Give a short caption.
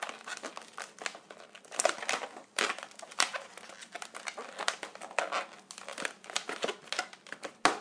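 Inflated latex modelling balloons being twisted and squeezed by hand.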